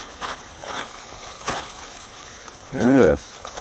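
A few faint ticks or rustles, then about three seconds in a man's short wordless vocal exclamation, an "ooh" or hum that rises and then falls in pitch.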